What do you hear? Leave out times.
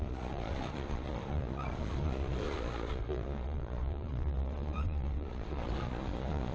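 Freight cars of the CSX Tropicana juice train rolling directly over a camera between the rails: a loud, steady rumble of steel wheels on the track, heard from underneath the cars.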